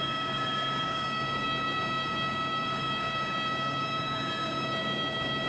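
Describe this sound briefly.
Steady, loud engine drone with several constant whining tones.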